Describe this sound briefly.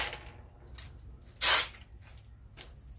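Brief clinks and knocks of small metal pieces being handled.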